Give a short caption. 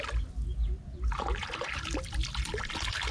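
A hooked striped catfish (sawai) thrashing and splashing at the water's surface as it is drawn in close to the bank, in irregular bursts of splashing.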